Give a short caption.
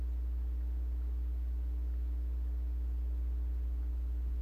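A steady low electrical hum, with two fainter steady tones above it.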